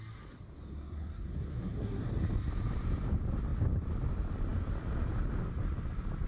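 TVS Star City 110 cc single-cylinder motorcycle riding and picking up speed, its engine pitch rising right at the start, then buried under wind buffeting the microphone, which grows steadily louder.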